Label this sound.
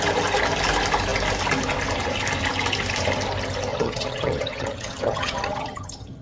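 pouring water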